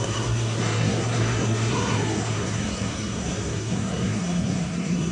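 A steady low engine drone, shifting slightly in pitch about halfway through, with a thin steady high tone above it.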